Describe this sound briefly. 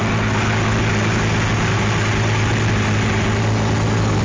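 Boat's outboard motor running steadily, towing an inflatable ringo tube.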